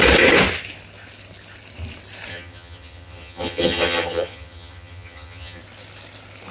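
Handfuls of chopped cabbage, bok choy and carrot dropped into a pot of browned chicken: a short noisy burst just after the start and a quieter one about three and a half seconds in.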